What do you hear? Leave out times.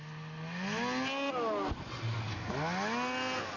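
Snowmobile engines revving hard in deep powder, the pitch climbing and falling again and again, loudest in two long swells.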